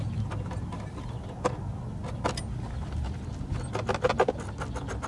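Light metallic clicks and clinks of a hand tool working the air-box bolts under the hood, with a quick run of clicks about four seconds in.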